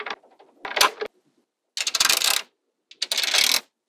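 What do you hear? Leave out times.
Small magnetic balls being handled.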